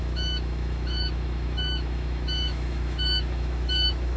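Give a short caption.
MaxxForce diesel engine of an International ProStar+ truck idling steadily, heard from inside the cab.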